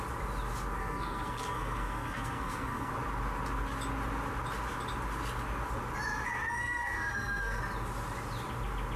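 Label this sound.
rooster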